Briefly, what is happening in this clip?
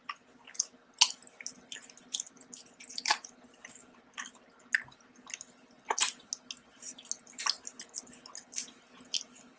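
Close-up eating sounds of a printed biscuit being bitten and chewed.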